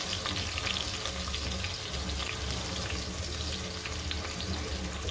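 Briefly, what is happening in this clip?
Steady crackling hiss of food cooking on a gas stove, slowly fading.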